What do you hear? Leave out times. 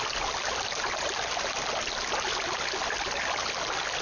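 Steady trickle of water in a hydroponic ebb-and-flow bucket system, an even wash with many tiny ticks throughout.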